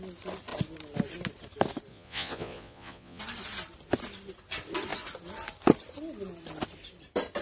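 A dove cooing repeatedly in low, smooth, rising and falling notes, mixed with scattered sharp clicks and knocks.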